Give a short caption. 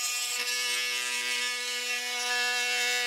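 Corded Bosch oscillating multi-tool running with a carbide blade, cutting through the epoxy bond of a carbon fiber panel seam.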